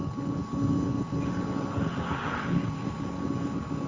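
Steady low rumble with a constant hum, background noise from an open microphone on a video call; a brief hiss swells about two seconds in.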